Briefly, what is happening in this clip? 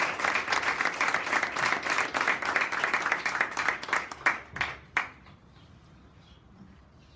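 Audience applauding.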